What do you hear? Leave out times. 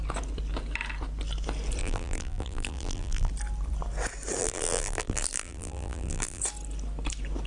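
Close-miked mouth sounds of someone biting and chewing juicy fresh fruit: a steady run of small wet clicks and crunches.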